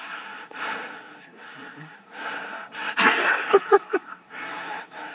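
A person breathing hard and rhythmically, in and out about every half second. About three seconds in comes a louder sharp gasp that ends in three quick voiced breaths.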